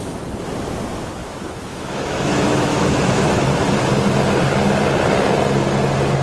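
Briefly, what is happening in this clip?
Passenger hovercraft coming in from the sea and up onto a shingle beach.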